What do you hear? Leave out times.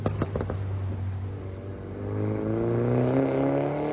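Sports car engines accelerating hard one after another as the cars pull away, each rising in pitch, dropping at a gear change and climbing again. The cars include a Ford Mustang, an Audi R8 and a Nissan 350Z.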